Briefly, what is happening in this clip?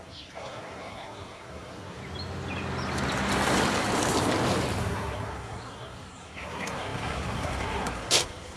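A car pulls up.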